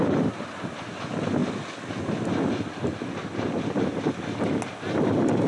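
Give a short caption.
Mallet 403, a metre-gauge 030+030 Mallet steam locomotive, working its train along the line, heard from a distance.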